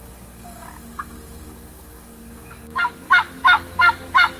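Turkey yelping: a run of about six short, loud yelps, roughly three a second, starting a little past halfway.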